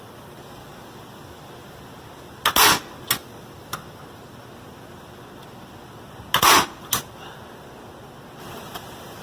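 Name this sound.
staple gun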